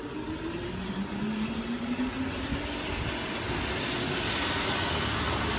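A car drives past close by, its engine and tyre noise building over the last two seconds. Earlier, a rising whine comes from a vehicle speeding up.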